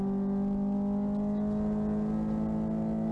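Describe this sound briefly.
VW Lupo GTI rally car's four-cylinder engine heard from inside the cabin, pulling under load with its note climbing slowly.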